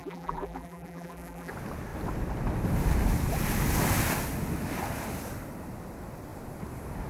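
Rough sea with wind blowing and waves surging; a wave swells to a loud rush about two and a half to four seconds in, then eases before building again near the end.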